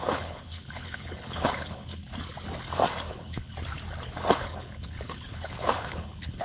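Muddy water being bailed out of a shallow pool with a bucket: five scoop-and-throw splashes, one about every second and a half.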